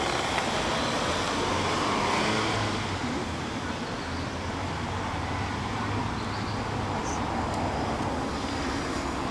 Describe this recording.
At the "Pförtnerhäuschen", Beelitz Heilstätten, former janitor's lodge, now an inn with very tasty asparagus dishes, as is the regional prime specialty.